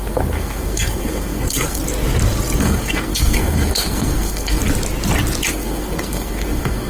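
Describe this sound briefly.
Close-up eating by hand: wet chewing and lip smacks, with fingers squishing rice into mutton curry, heard as sharp, irregular sticky clicks over a low steady hum.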